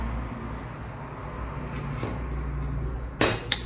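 Two quick metallic clinks about three and a half seconds in as a perforated sheet-metal case lid is set down against the case, over a low steady hum.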